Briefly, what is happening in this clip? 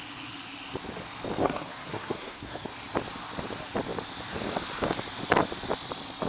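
Bicycle riding along a paved cycle path, heard from a camera mounted on the bike: continuous tyre and wind noise with frequent small knocks and rattles as the bike jolts over the surface.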